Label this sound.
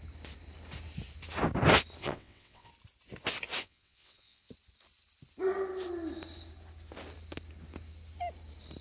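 puppy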